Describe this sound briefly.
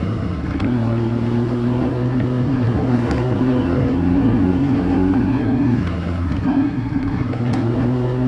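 Yamaha XTZ 750 Super Ténéré parallel-twin engine running under changing throttle: its pitch climbs and falls several times, with abrupt drops as it changes gear or eases off. A few brief knocks sound over the engine.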